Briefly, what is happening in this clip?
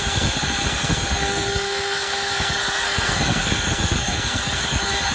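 CNC router spindle whining at a steady high pitch while its carving bit cuts a relief pattern into hardwood, with rough cutting noise underneath.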